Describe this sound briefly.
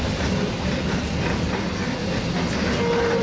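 Historic tramcar running on its rails, heard from the driver's cab.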